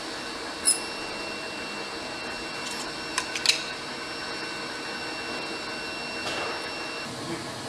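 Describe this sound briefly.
A steady workshop hum with a few light clicks.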